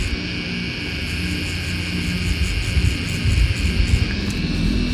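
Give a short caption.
A tattoo machine buzzing steadily in a high, even tone as its needles pack red colour into the skin.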